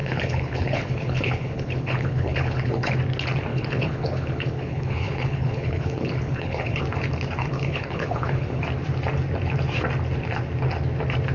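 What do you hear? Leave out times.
A dog chewing a whole trout: irregular wet smacking, crunching and licking clicks throughout, over a steady low hum.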